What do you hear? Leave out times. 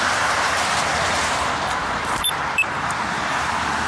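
Steady road traffic from cars driving past on a multi-lane road.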